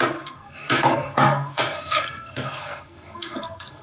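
Spoon knocking and scraping against a white ceramic plate while thick pea-flour batter is stirred by hand, in a string of irregular knocks that turn to fainter ticks near the end.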